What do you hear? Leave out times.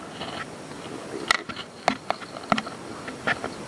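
Scattered light clicks and knocks from handling, over a steady outdoor hiss with a faint insect-like drone.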